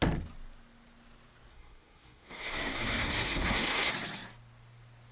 scraping-sandy
A sandy, scraping sound I used in one of my audiobooks. Do what you want with it.